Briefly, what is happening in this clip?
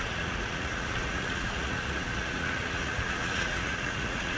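Fast river water rushing and churning around an open canoe crossing rapids, a steady noise that eases a little later on as the boat reaches calmer water. A few faint knocks break through.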